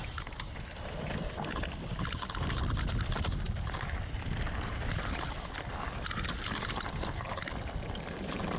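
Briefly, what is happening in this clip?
Mountain bike riding down a rough natural trail: tyres grinding over loose rock and gravel, with frequent sharp rattles and knocks from the bike over bumps. Wind buffets the microphone in an uneven low rumble.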